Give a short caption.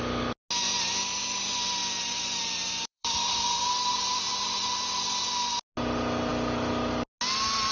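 A small high-speed rotary grinder whines as it spins a cleaning disc against the gasket face of a cast turbo flange, its pitch wavering as it is pressed on. The sound cuts off and restarts abruptly several times.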